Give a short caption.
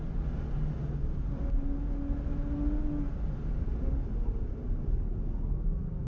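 Porsche 911 Carrera 2 (997) flat-six engine under hard track driving, heard from inside the cabin.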